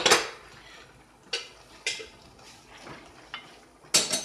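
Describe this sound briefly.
Wooden spoon stirring spaghetti in a nonstick pot, with a few sharp knocks of the spoon against the pot.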